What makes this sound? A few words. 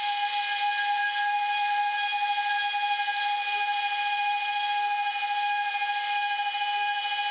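sander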